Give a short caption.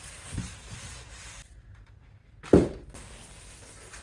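Cardboard box being cut open and unpacked.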